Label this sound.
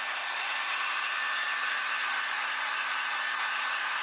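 hair dryer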